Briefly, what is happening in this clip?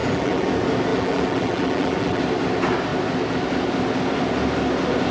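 Train running past on the rails.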